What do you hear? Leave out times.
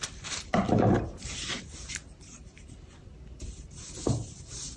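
Tissue paper rustling, crinkling and tearing as sheets are handled and pressed into place.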